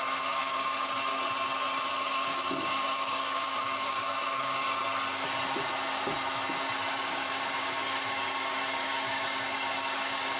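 Electric hot-air heat gun blowing steadily, warming a vinyl decal on a motorcycle fairing so it softens and stretches over the curve. A couple of light knocks sound partway through.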